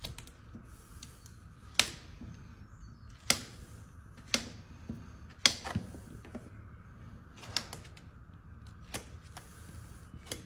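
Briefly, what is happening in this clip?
Hoof nippers snapping through a horse's hoof wall.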